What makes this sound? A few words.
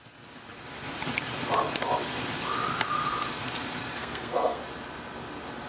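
fireworks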